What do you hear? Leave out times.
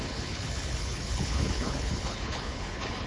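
Heavy vehicles rumbling low and steady.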